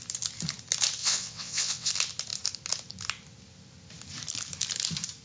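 Plastic food packaging being handled, crinkling and crackling with a short pause about three seconds in.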